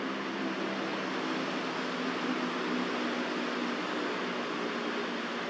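Steady rushing background noise with a faint low hum underneath; no bird call is heard.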